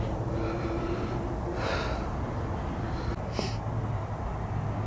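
Two short hissing breaths or sniffs close to the microphone, about two seconds in and again a second and a half later, over a low steady rumble.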